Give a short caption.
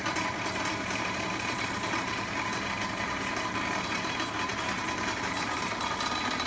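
Hydraulic vibratory pile driver running, vibrating a steel H-pile down into sandy ground: a loud, steady mechanical din with a constant hum that does not let up.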